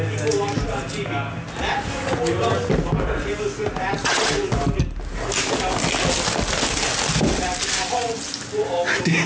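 Plastic shrink wrap crinkling and tearing as the seal of a sealed trading-card box is peeled open, under a voice talking in the background.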